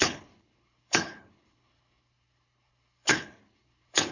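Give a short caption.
Blacksmith's hammer striking steel on an anvil while forging a steel fishing gig.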